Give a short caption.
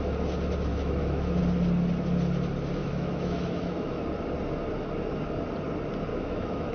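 Steady mechanical running noise, like a motor or machine.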